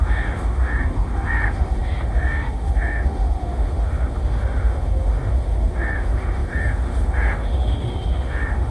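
A bird calling over and over, short calls about twice a second with a pause partway through, over a steady low rumble.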